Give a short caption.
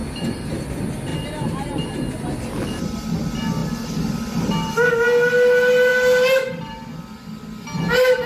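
Small steam locomotive running.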